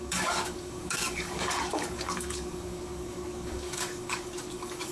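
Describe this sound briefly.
Metal spatula scraping and knocking against a frying pan as chunks of beef are stirred and coated in a wet spice paste, in irregular clatters. A steady low hum runs underneath.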